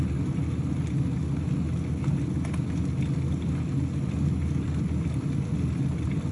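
AEG Gourmet 7 electric kettle heating water, making a steady, loud low rumble with a few faint ticks. This is the heating noise the owner finds incredibly noisy for a kettle.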